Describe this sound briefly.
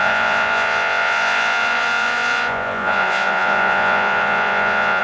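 Toyota GT86's 2.0-litre flat-four boxer engine, fitted with a Tomei equal-length exhaust manifold and a Cosworth 3-inch cat-back exhaust, heard at the tailpipe pulling under acceleration.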